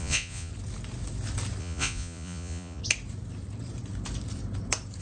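Hand pruning shears snipping through Kishu mandarin stems: several sharp clicks, about one to two seconds apart.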